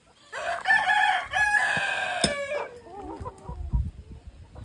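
Rooster crowing once, a long call of about two seconds with a short break and a falling end. A few dull thumps follow about four seconds in, from a hoe striking the soil.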